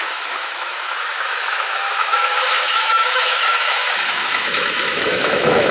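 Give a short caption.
Streetcar on street-running tracks.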